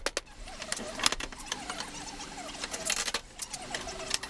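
Steel wire mesh being worked into a cable tray. It starts with a quick run of sharp hammer taps on the wire, then goes on with rattling and scraping of the mesh as it is bent.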